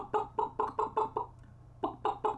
Sound effects > Animals
TOONAnml-Blue Snowball Microphone, CU Chicken, Comedic, Cluck, Human Imitation Nicholas Judy TDC
A comedic chicken cluck. Human imitation.
Blue-brand, Blue-Snowball, chicken, cluck, comedic, human, imitation